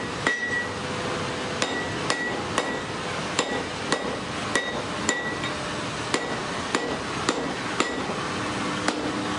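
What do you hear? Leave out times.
Blacksmith's hammer forging hot steel on an anvil.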